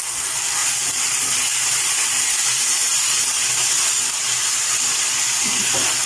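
Minced beef and onions sizzling steadily in a hot frying pan as they are stirred with a silicone spatula.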